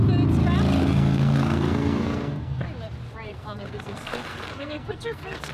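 A loud, low, steady motor hum that fades out about two and a half seconds in.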